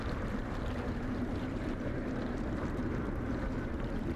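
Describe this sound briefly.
Steady drone of jet airliner engines, with a constant hum and low wind rumble on the microphone.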